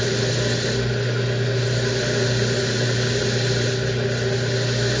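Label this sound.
wire brush wheel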